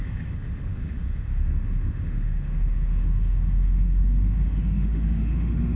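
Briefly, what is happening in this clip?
Low engine and road rumble of a moving car, heard from inside the cabin.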